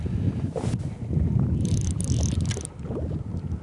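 Wind buffeting the microphone out on open, choppy lake water: an uneven low rumble, with a short crackling hiss about two seconds in.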